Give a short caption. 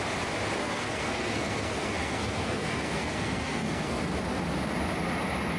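Coupled E3 series and E2 series Shinkansen passing through a station at speed without stopping.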